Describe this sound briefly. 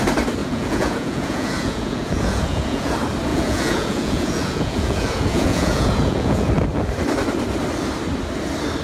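Intermodal freight train passing close by: a steady heavy rumble with rapid, repeating clacking of steel wheels over the rail joints.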